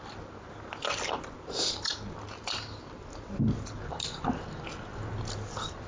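Close-up eating sounds picked up by a clip-on microphone: chewing with a scattering of short, wet mouth clicks and smacks, and one low thump about three and a half seconds in.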